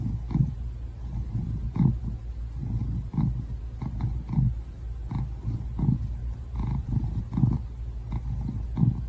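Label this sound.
cat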